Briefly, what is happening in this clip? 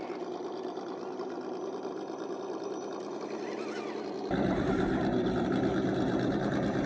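Radio-controlled scale crawler truck driving over rocks: its electric drive motor and gears running, mixed with the simulated engine sound of its onboard sound kit.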